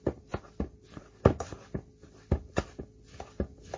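Hand potato masher pounding boiled potatoes in a stainless steel bowl: a rapid, uneven run of short knocks, about three or four a second.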